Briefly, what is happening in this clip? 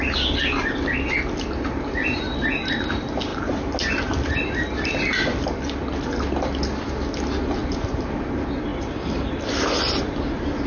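Fingers mixing and mashing rice with dal on a metal plate, a run of small wet squishing and clicking sounds with a couple of sharper clicks.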